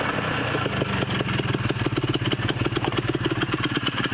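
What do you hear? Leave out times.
Snowmobile engine idling steadily, a rapid even firing over a constant low hum.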